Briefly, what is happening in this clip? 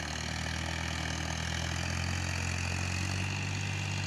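Fiat 480 tractor's diesel engine pulling a heavily loaded sugarcane trolley.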